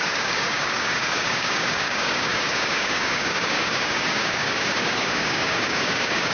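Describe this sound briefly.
Shallow rocky forest stream running over stones.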